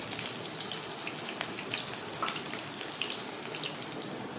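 Sliced onions frying in hot ghee in a wok: a steady sizzle with scattered small pops and crackles.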